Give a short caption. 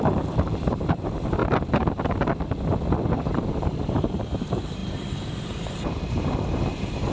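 Motorcycle ride.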